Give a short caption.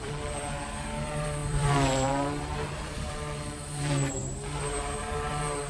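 Align T-Rex 300X electric RC helicopter in flight, doing manoeuvres: a steady high motor whine over the buzz of the spinning rotor blades. The sound swells and fades.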